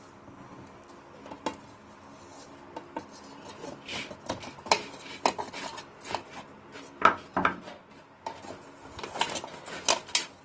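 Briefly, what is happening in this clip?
Metal hand tools scraping and clicking on a metal lamp shade as a nut is unscrewed with pliers while a screwdriver holds the bolt.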